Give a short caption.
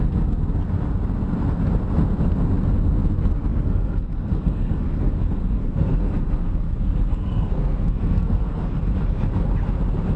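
Steady low rumble of wind and road noise inside a moving car.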